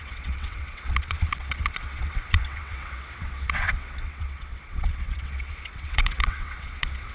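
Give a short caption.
A mountain bike riding fast down a loose gravel trail: a steady crunch and hiss of tyres on gravel, with frequent sharp clicks and rattles as the bike hits bumps. Wind buffets the camera throughout.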